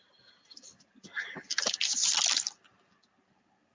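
Wax-paper trading card pack wrapper crinkling as it is handled, a burst of crackly rustle about a second and a half long in the middle after a near-silent start.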